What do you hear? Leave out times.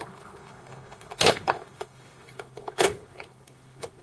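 Plastic retaining clips popping out as a Land Rover Freelander 2 front door card is prised off the door.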